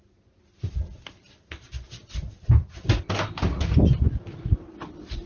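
A run of irregular knocks and thumps, the loudest about one and a half seconds in, as the camera is picked up and carried around a small bedroom past a wardrobe and door. A faint steady hum follows.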